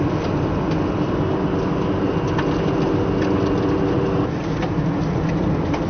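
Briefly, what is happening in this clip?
Car engine and tyre noise heard from inside a moving car.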